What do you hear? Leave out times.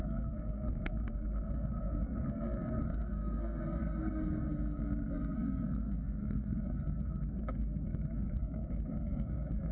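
Steady wind rush buffeting a bike-mounted GoPro Hero 3's microphone, with tyre rumble on asphalt, as a mountain bike coasts downhill at speed.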